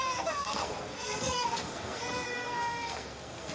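A baby crying faintly, in three drawn-out high wails.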